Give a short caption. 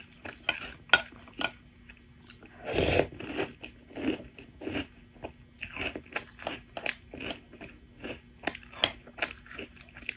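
Close-up crunching and chewing of French Toast Crunch, a crisp sweetened corn cereal, eaten by the spoonful: a quick, irregular run of crisp crunches.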